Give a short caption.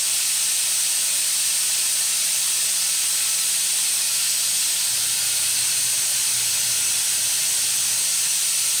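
Compressed air hissing loudly and steadily as it is blown through a small homemade Tesla turbine generator.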